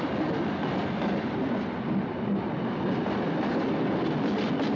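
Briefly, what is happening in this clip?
French steam train moving off and running on, wheels clicking over rail joints in an uneven clatter under a continuous rumble that slowly grows louder.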